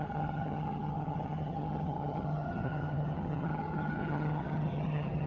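TTC subway train at a station platform, its equipment giving a steady two-note whine over a low rumble that grows a little louder.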